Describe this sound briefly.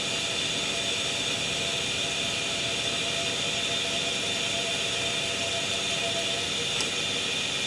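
Steady drone of the Kutrite CNC router machinery, with its vacuum hold-down on, running through an automatic tool touch-off cycle.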